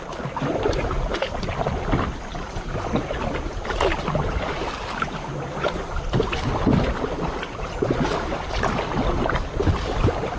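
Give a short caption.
A paddle dipping and pulling through shallow creek water from a small paddled boat, giving repeated irregular splashes and drips over a steady watery background.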